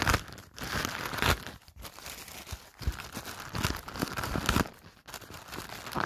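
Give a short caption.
Plastic poly mailer and the plastic bags inside it being torn open and handled by hand.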